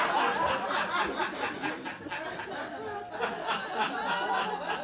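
Audience laughing, loudest at the start and dying away over several seconds before fading out near the end.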